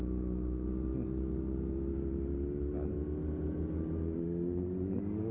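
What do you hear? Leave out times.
Inline-four sport-bike engine running at a steady pitch.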